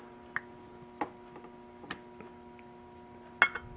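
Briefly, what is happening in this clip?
Scattered light clicks and taps from handling the carburetor and the screwdriver.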